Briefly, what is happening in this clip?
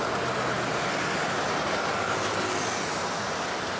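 Road traffic: cars passing one after another, rising and falling as each goes by.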